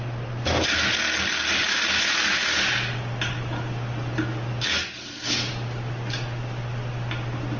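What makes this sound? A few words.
power tool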